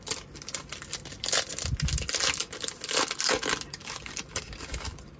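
Foil wrapper of a Bowman baseball card pack crinkling and tearing as it is ripped open by hand: a run of sharp crackles, loudest about three seconds in.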